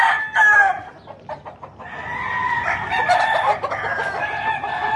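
Gamecocks crowing in their pens: several long crows overlap, with a short lull about a second in before the crowing starts again.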